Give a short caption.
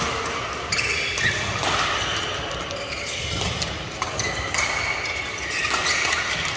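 Badminton rally: rackets striking the shuttlecock in a string of sharp cracks at irregular intervals, with shoes squeaking and thudding on the court floor. The sound echoes in a large sports hall.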